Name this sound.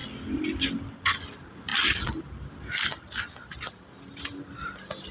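footsteps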